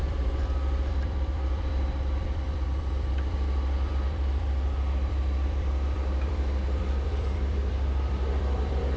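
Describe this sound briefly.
Heavy diesel engines of an asphalt paver and roller running steadily.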